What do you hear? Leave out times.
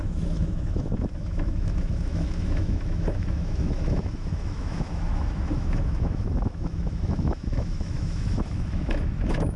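Wind buffeting the action camera's microphone in a steady low rumble while a front-box cargo bike rides along a wet, slushy street, with a few short clicks and rattles.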